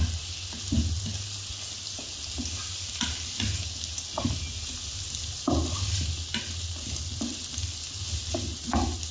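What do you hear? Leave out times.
Chopped vegetables sizzling in oil in a non-stick wok.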